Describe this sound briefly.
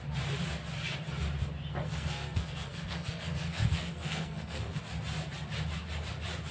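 Paint roller on a long extension pole rolling up and down a wall, a steady rubbing swish with each stroke.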